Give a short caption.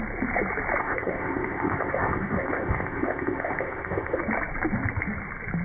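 A shoal of fish feeding at the water surface: a dense, irregular run of small splashes and slaps as they thrash and gulp at the food.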